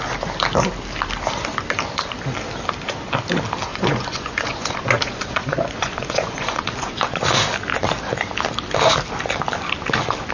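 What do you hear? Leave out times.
Black pug licking and smacking its mouth: a long run of small wet clicks and smacks.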